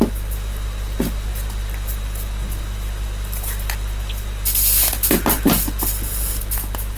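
Hands squeezing the two halves of a plastic laptop charger case shut: a few soft plastic knocks, then a brief rubbing hiss and two sharp clicks about five and a half seconds in, over a steady low hum.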